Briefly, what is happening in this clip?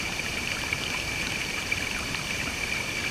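Shallow creek water trickling and lapping over rock ledges close by, a steady babble with small splashy ticks, under a faint steady high-pitched tone.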